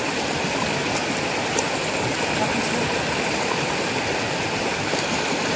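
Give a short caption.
Shallow, fast river rushing over rocks: a steady wash of flowing water.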